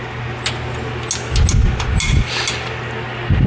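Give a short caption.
Light metallic clicks and taps as a flexible magnetic pickup tool probes a valve-lifter bore in a Ford 200 inline-six block, fishing for a lifter.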